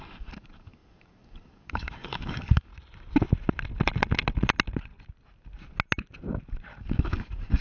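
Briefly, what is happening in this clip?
Irregular rubbing, knocks and water sloshing from a handheld action camera being moved about and handled at the water's edge, in bursts of varying length.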